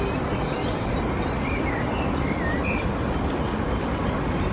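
Wind buffeting the microphone in a steady low rumble, with small birds chirping briefly a few times in the background.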